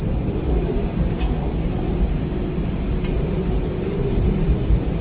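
Cabin noise of an Airbus A320 taxiing: a steady low rumble from its CFM56 engines at taxi power and the wheels rolling on the pavement, heard from inside the cabin, with a few faint ticks.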